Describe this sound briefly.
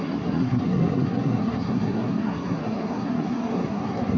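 Small motorbike engine running.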